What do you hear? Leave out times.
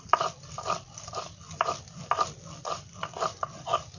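Stone-on-stone grinding on a Bengali shil-pata.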